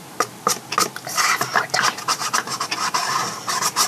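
Cardboard toilet-paper tubes being handled and worked with a small tool: a run of short, irregular scratches and rustles.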